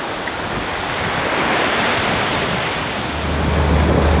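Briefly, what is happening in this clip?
Sea waves washing, with wind buffeting the microphone; the noise swells and eases.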